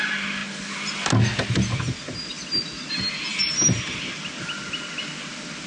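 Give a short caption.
Knocks and clicks of gear being handled aboard an aluminium fishing boat. There are a few sharp clicks.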